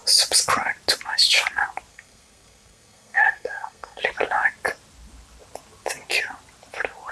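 A man whispering softly close to the microphone, in three short phrases with sharp hissing s-sounds and a few mouth clicks.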